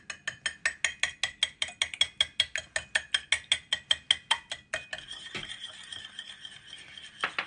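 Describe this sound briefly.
A raw egg being beaten in a ceramic plate.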